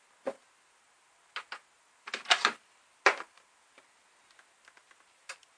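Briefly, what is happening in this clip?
Irregular sharp clicks and knocks.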